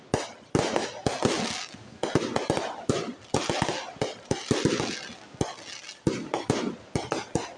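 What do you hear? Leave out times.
Aerial fireworks going off in quick succession.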